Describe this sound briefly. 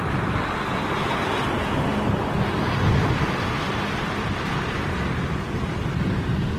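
Wind buffeting the microphone: a steady, fluttering low rumble with a hiss above it, with no crack or clap of thunder.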